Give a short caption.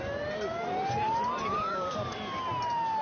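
A siren wailing.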